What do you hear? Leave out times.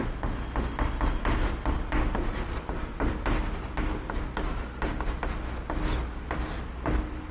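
Chalk writing on a blackboard: a quiet, irregular run of taps and short scratches as stroke after stroke of Chinese characters goes on.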